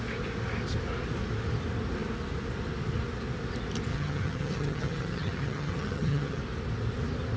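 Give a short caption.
Honeybees buzzing in an open hive.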